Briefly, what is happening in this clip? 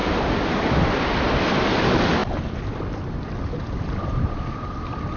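Rushing whitewater of river rapids heard from a kayak, a steady loud roar with wind buffeting the microphone and occasional low thumps.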